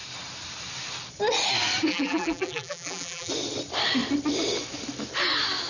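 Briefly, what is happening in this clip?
Deep breaths drawn through a dental gas mask, broken by a woman giggling in several short bursts.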